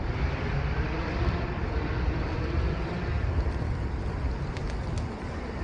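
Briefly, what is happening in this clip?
City street ambience: steady traffic noise with people talking in the background.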